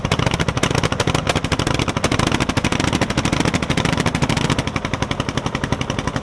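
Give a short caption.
Landini 'Testa Calda' tractor's single-cylinder hot-bulb two-stroke engine running, its exhaust beating in a rapid, even stream of sharp pulses: the 'tam-tam' these tractors are known for.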